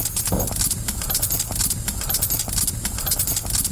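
Nenets hide-covered frame drum beaten with a stick in a fast, steady run of beats.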